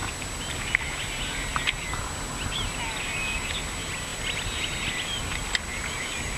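Small birds chirping and twittering in many short calls over a steady low background noise, with a few faint clicks.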